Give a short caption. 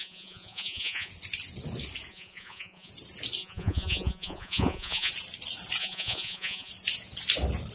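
Water from a garden hose spraying and splashing onto a dog's wet coat and the tiled floor, the hiss swelling and fading unevenly as the spray moves.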